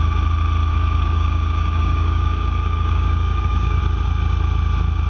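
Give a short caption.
Motorcycle travelling at a steady road speed.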